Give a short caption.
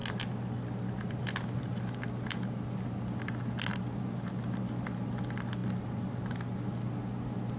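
Monk parakeet (Quaker parrot) biting and crunching a piece of food held in its foot.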